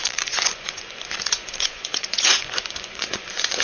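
A trading-card booster pack wrapper being torn open and crinkled by hand: a run of sharp crackles and rustles, the loudest tear about two and a half seconds in.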